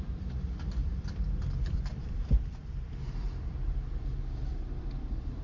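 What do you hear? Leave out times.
Car being driven: a steady low road-and-engine rumble.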